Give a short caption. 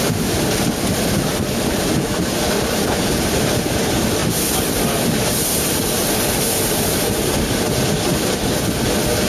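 Running noise of a narrow-gauge train hauled by steam locomotive 99 6101, heard from on board, mixed with steady wind buffeting the microphone.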